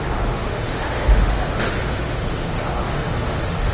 新建國市場, Taichung City - New large market
Walking through the market